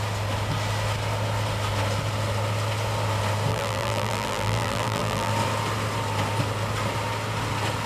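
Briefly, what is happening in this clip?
A New Holland T7060 tractor's six-cylinder diesel runs steadily under load while pulling a New Holland D1210 big square baler, whose working parts add crunching and sharp knocks as it packs straw.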